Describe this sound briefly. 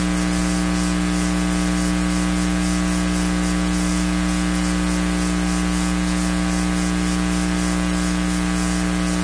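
Steady electrical mains hum with a light hiss, the same throughout with no events in it: the background noise of a silent archival film transfer. The pictured troops and gun make no sound.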